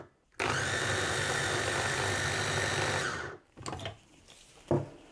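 Electric food chopper's motor running on a bowlful of fresh fireweed leaves, giving them a light first chop: it runs, stops briefly under half a second in, then runs for about three seconds more and stops. A few light clicks and a sharper knock follow as the machine is handled.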